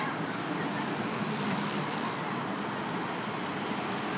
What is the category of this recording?
Soundscapes > Urban